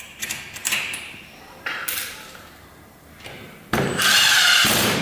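Cordless drill driving a screw into the patio door lock, a burst of about a second near the end, after a few light clicks and knocks of the screws and lock parts being handled.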